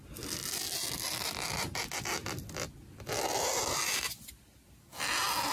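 Felt-tip marker rubbing and scratching across foam while tracing an outline, in several uneven stretches. The sound drops out completely for under a second about four seconds in.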